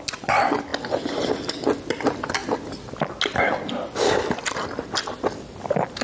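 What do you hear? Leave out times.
Eating sounds.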